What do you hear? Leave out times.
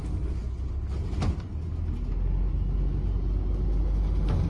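Steady low rumble of a double-decker bus in motion, engine and road noise heard from inside the upper deck, with a couple of short, sharp rattles.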